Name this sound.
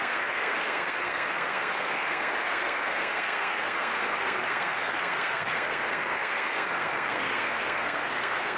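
applause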